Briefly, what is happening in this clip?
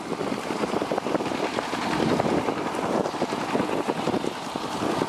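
Two-wheel walking tractor's single-cylinder diesel engine running under load as it drags a puddling rig through a flooded rice paddy, with water and mud churning and wind buffeting the microphone.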